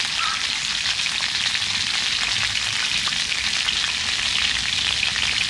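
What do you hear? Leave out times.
Lamb entrecote frying over a wood fire: a steady sizzle with fine crackles.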